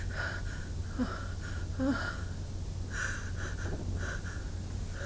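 A sick person sniffing and breathing in short, irregular catches, trying to bring on a sneeze that won't come.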